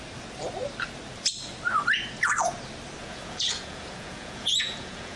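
African grey parrot giving a string of short whistles and squawks, some sliding up or down in pitch, each less than a second long and spaced about a second apart.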